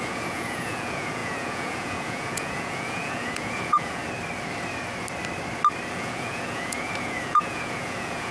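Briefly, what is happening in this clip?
Steady machinery drone aboard a ship under way, with a faint wavering whine that rises and falls.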